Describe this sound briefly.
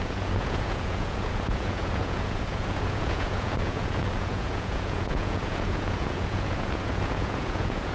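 Hiss and low hum from an old film soundtrack, with a handful of scattered clicks and pops, typical of a worn 16mm print.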